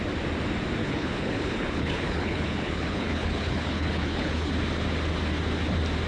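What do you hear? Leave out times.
Steady rushing of water released through a dam's open spillway gate, a continuous noise with a constant low rumble underneath.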